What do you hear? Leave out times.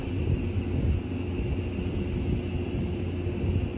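An engine running steadily: a continuous low mechanical drone with a steady hum.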